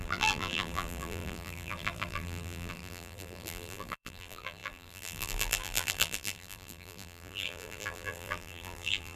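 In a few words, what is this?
bird wings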